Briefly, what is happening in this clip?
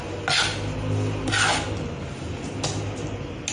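Knife and fork scraping and tapping on a plastic cutting board while shredding cooked chicken: irregular clicks and scrapes.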